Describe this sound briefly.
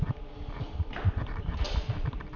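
Crackling and thumping noise from a faulty camera microphone: dense irregular clicks and low bumps throughout.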